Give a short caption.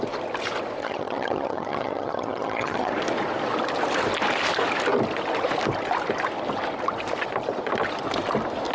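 Choppy sea slapping and splashing against a Hobie Adventure Island kayak's hull in irregular bursts, over a steady rush of water.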